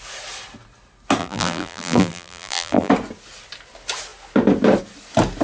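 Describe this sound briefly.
Cordless drill and its slide-on battery pack being handled.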